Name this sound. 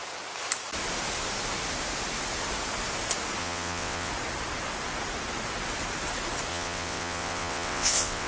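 ambient noise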